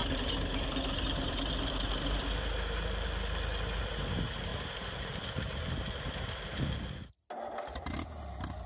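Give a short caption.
Vintage tractor engines running one after another.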